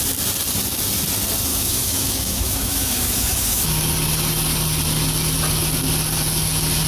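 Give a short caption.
Lamb kebab skewers sizzling over a charcoal grill, a steady hiss of fat and juices hitting the heat.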